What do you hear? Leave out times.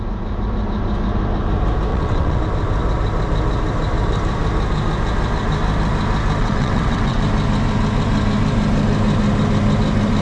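Diesel engine of a 1995 Cat 631E wheel tractor scraper idling steadily, heard from inside the cab.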